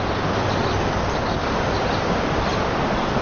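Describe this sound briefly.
Steady rushing and rippling of a shallow creek's current. A few short, high bird chirps come through now and then.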